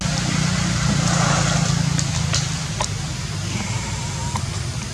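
A macaque gives a short, high call about four seconds in, over a steady low rumble.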